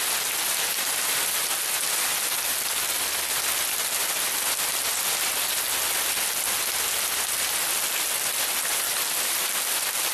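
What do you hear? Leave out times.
Steady rainfall: a dense, even hiss of many drops.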